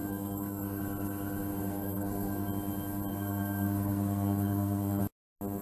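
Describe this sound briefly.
A 72 kHz ultrasonic transducer runs in a water-filled resin tank, giving a steady hum with many overtones.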